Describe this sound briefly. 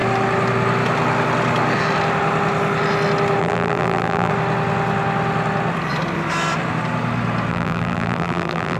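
New Holland M135 tractor's six-cylinder diesel engine working under heavy load as it pulls a mounted plough through mud.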